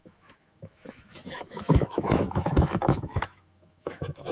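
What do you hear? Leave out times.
Typing on a computer keyboard: scattered key clicks.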